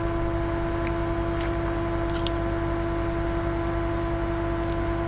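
Steady hum made of one strong fixed tone and a few weaker ones, over a low, even pulsing, with a few faint ticks in the first half.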